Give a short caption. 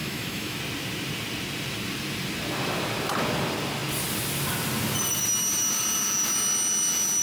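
Double-head aluminium profile cutting saw running with a steady hiss.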